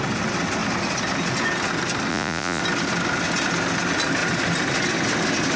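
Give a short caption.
Massey Ferguson tractor's diesel engine running steadily as it pulls a planter across a field.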